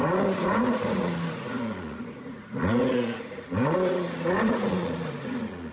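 Nissan GT-R's twin-turbo V6 being revved in four quick throttle blips, each sweeping up sharply and then falling away slowly back toward idle.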